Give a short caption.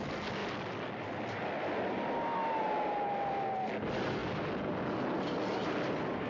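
Air-raid battle sounds: a dense, continuous din of explosions and aircraft, with shouting voices.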